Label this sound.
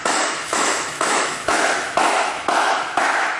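striking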